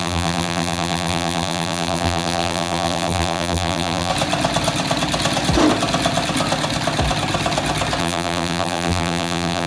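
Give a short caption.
Homemade tin-can Stirling engine running steadily on a camping sterno, its wire crank linkage and flywheel clattering in a fast even rhythm as it turns a small generator.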